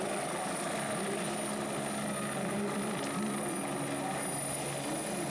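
Police helicopter hovering low, its rotor and turbine engine running steadily, with a thin high whine over the noise.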